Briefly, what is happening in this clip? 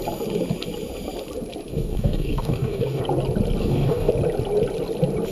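Underwater noise of a scuba diver breathing: a short hiss from the regulator on each breath in.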